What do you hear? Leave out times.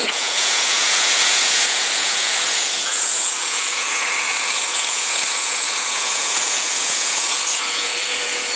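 Black and Decker upright vacuum cleaner running steadily, a constant whine over a hiss.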